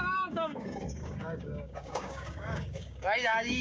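A vehicle engine idling with a steady low hum, heard from inside the cab.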